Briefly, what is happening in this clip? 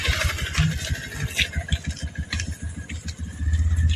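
A small vehicle engine idling with a steady, rapid low putter.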